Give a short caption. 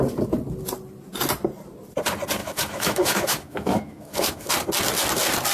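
Chef's knife chopping celery on a cutting board.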